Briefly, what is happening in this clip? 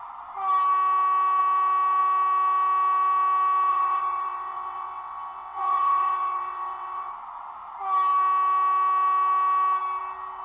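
Factory sound-decoder horn of an Acme E656 model electric locomotive, played through the model's small speaker: four blasts, long, short, long, short, each a steady single-pitched tone, over a steady hiss. The owner finds this factory horn sound wrong for the real E656 locomotive.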